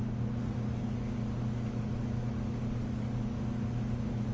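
Steady low electrical hum under an even hiss, unchanging throughout: background noise of the recording, with no race or crowd sound.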